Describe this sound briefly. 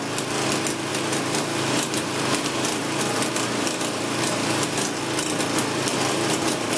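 A motorcycle engine running steadily, driving the blade of a homemade band sawmill through a log.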